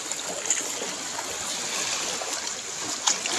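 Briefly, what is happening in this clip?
Shallow seawater sloshing and lapping around shoreline rocks.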